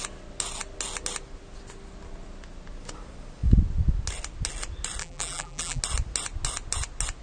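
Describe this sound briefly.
Fuel injector clicking rapidly as it is pulsed electrically to flush it clean, spraying through its nozzle: runs of fast, even clicks with short pauses between.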